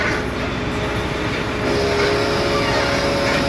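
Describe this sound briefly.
Hydraulic crane on a delivery lorry running steadily as its block grab lowers a pack of hollow concrete blocks.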